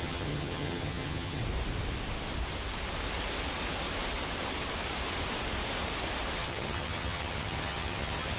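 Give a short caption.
Steady rushing of falling water: first a tall waterfall plunging down a rock cleft, full of deep rumble.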